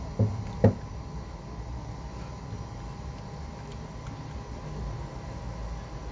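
Three short clicks of an Okuma Azores XP spinning reel's plastic and metal parts being handled and fitted by hand, all within the first second, followed by a steady low background hum.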